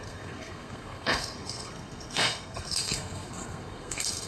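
Small metal bell on a string cat toy jingling and clinking as a cat bats at it, with sharp knocks against the wooden floor, the loudest about two and a half seconds in.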